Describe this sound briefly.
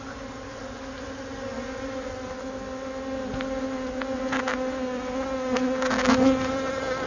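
A swarm of Korean native honeybees (Apis cerana) clustered on a roof beam, buzzing with a steady, even hum of many wings.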